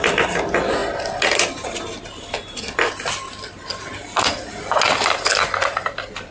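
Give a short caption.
Plastic parts of a Prestige hand chopper's lid being handled and turned to tighten the pull-cord spring.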